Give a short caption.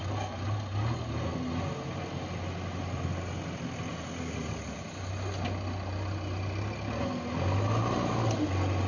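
JCB 3DX backhoe loader's diesel engine running under working load, its note swelling and easing as the machine lifts its loader bucket and drives across the yard.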